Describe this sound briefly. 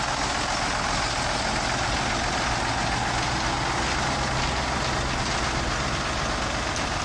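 1991 Ford L8000's six-cylinder diesel engine running steadily.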